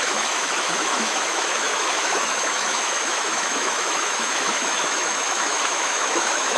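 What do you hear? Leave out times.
Swollen, fast-flowing floodwater of a river rushing past the bank in a steady, even rush, with a thin steady high tone above it.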